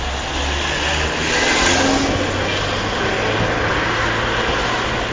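Road traffic: a car passing on the street, its noise swelling about a second in and then fading, over a low steady engine hum.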